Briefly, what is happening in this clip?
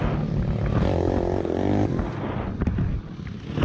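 Pit bike engine revving hard and falling back again and again as the rider accelerates, shifts and brakes around a dirt track, heard from a helmet-mounted camera with wind noise.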